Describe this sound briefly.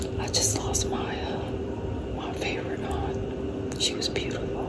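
Soft, close-up whispering with sharp little mouth clicks, over a faint steady hum.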